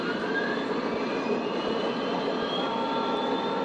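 Model trains running on the layout: a steady rushing noise with a rising whine at the start, and two steady tones coming in about three seconds in from a sound-equipped model locomotive.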